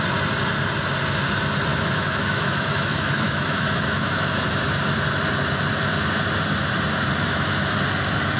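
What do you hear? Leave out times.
Massey Ferguson farm tractors' diesel engines running steadily.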